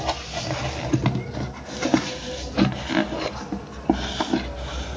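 Light irregular scrapes and taps of a hand gripping and turning a cardboard box that holds a 4-inch speaker driver, over a faint steady low hum.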